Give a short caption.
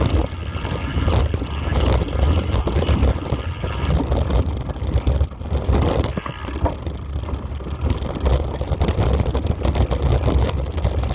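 Wind buffeting the microphone of a camera moving fast along a rough forest dirt trail, with frequent clicks and knocks as it jolts over the ground.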